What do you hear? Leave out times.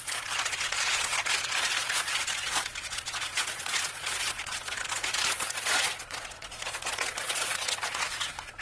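Small plastic zip-lock bags of diamond painting drills crinkling and rustling as they are picked up, shuffled and gathered by hand. The crinkling is busy and irregular.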